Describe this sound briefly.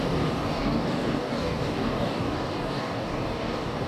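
An MP 59 rubber-tyred Paris Métro train standing at the platform, giving a steady hum and hiss.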